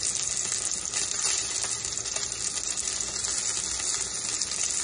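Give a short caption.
Salmon fillet frying in hot oil in a cast-iron skillet: a steady sizzle with fine spitting crackles.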